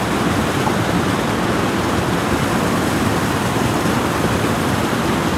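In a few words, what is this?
fountain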